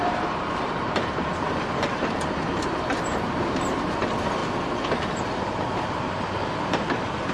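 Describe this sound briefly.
Busy street and traffic ambience, a steady noise of vehicles.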